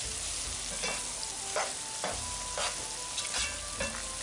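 Spiced mutton pieces sizzling in oil in a nonstick pot while a plastic spoon stirs them, scraping across the pan bottom about seven times. This is the bhuna stage, where the meat is dry-fried with its masala.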